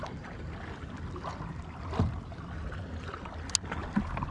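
Water lapping against a fishing kayak's hull, with a steady low wind rumble and a few light clicks and knocks of gear on the boat.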